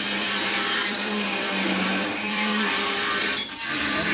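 An electric motor-driven machine running steadily: a loud hiss with a low hum that wavers slightly in pitch, dipping briefly about three and a half seconds in.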